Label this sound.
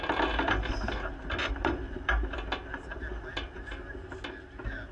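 mechanical clicking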